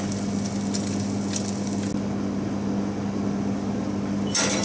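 A steady low electrical hum from the commercial grill and kitchen equipment, with faint scrapes and clicks of a metal spoon spreading miso onto fish on a wire grill rack. About four and a half seconds in there is a brief, louder noisy burst.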